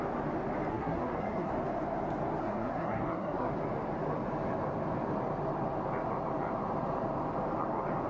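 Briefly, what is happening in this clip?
Steady cabin noise inside a Boeing 777-300ER airliner in flight: an even, unbroken rush of airflow and engine noise with no change in level.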